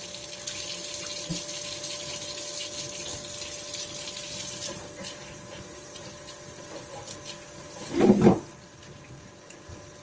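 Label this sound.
water tap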